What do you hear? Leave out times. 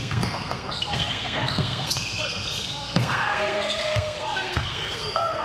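Live gym game sound: a basketball bouncing on a hardwood court again and again over indistinct voices of players and spectators, all echoing in a large hall.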